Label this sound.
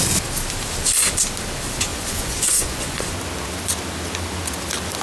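washi tape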